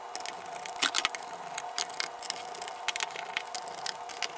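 Small Phillips screwdriver turning out screws from a laptop's bottom cover: a scatter of light clicks and scrapes of the bit in the screw heads, over a faint steady hum.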